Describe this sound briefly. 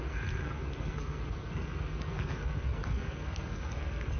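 Outdoor park ambience: a steady low rumble of distant city traffic and wind.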